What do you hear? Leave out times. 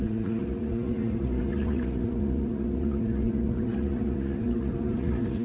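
A machine running steadily: a constant hum of several fixed tones over a low rumble, unchanging in pitch and level.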